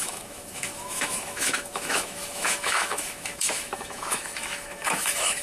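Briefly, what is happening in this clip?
Light scattered clicks and taps of foam takeaway boxes of food being handled on a wooden table.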